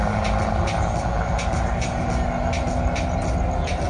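Engine running steadily at constant revs close by, a low droning rumble, with the revs starting to climb near the end.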